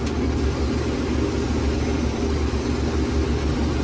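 Combine harvester running under load while harvesting corn, heard from inside the cab as a steady low drone. A single sharp click comes about a quarter second in.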